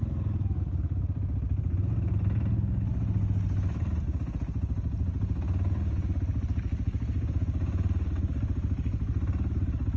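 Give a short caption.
ATV engine running as the quad rides along a muddy dirt track, its pitch rising and falling as the throttle is opened and eased.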